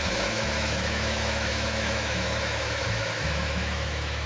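Bitter melon frying in hot oil in a wok, sizzling steadily as soy sauce is spooned in, with a low hum underneath.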